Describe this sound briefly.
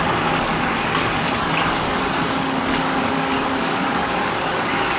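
Steady hum of a model railway layout running in an exhibition hall.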